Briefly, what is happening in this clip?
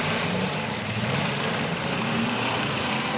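Several demolition derby trucks' engines running and revving, their pitch rising and falling over a dense, steady hiss.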